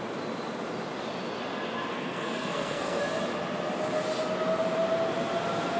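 Keihan 9000-series electric train pulling away from the platform. Its traction motors whine in several tones that climb slowly in pitch over the running noise, growing louder as it gathers speed.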